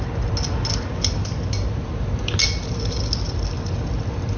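Scattered small metallic clicks and clinks from the wire, beads and propeller blade of a musky lure being handled while its wire line tie is twisted, with one sharper click a little before the middle.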